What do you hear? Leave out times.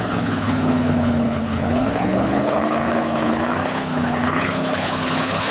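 1995 Pontiac Trans Am's V8 revving up and down several times as the car spins donuts, rear tyres squealing as they slide.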